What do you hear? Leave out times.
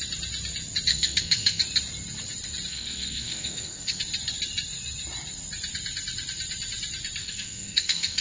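Forest insects: a steady high-pitched drone.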